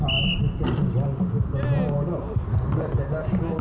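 Players' voices and shouts on an outdoor basketball court during a shot. A short, high steady tone sounds near the start, and a sharp knock comes just under a second in, which fits the ball striking the hoop.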